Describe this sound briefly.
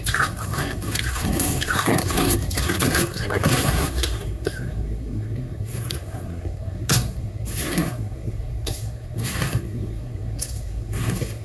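A metal spoon scraping and digging into thick, soft freezer frost.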